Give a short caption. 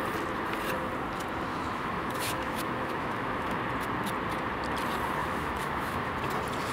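Steady hum of city traffic, with faint scattered clicks and chewing as a man eats from a takeout container.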